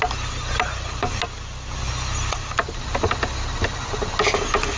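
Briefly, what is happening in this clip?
Camera handling noise: irregular sharp clicks and ticks over a low steady hum while the camera is swung and zoomed.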